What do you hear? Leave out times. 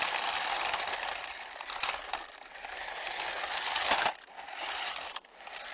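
Small RC car driving over tiles, its motor and drivetrain running with a dense rattle, heard from on board the car.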